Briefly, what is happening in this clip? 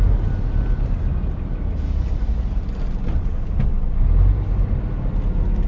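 Scania truck's diesel engine and tyres rumbling steadily, heard inside the cab while driving on a wet street.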